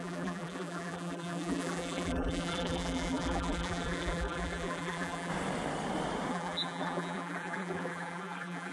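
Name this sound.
road traffic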